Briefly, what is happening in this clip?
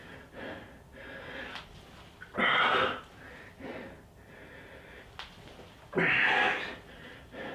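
A man breathing hard during slow push-ups.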